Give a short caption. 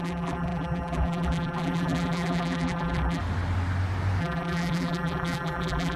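Road traffic on a wide multi-lane road: a steady rush of tyres and engines with a low engine hum.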